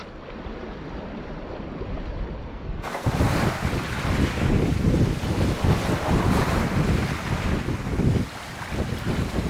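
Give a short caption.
Wind buffeting the microphone over waves washing and breaking around reef rocks, rising and falling in gusts.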